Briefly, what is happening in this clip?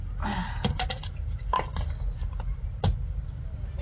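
A hatchet splitting firewood into kindling: irregular sharp knocks of strikes on wood, with cracks as sticks split off.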